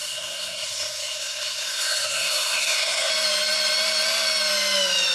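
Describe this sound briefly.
WORX WX240 4V cordless screwdriver driving a two-inch screw into a wooden 2x4 with no pilot hole.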